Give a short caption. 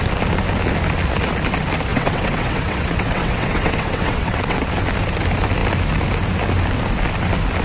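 Steady rain falling on leaves: an even hiss with many small drop ticks.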